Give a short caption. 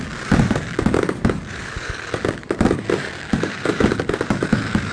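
Fireworks display.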